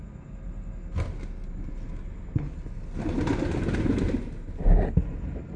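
Pigeons cooing and moving about on a concrete floor, with a few sharp taps and a louder bump about five seconds in.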